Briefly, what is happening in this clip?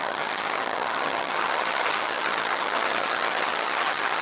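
Loud, steady rush of airflow buffeting an onboard camera's microphone on a model glider in fast flight, with no motor heard, briefly dipping a few times.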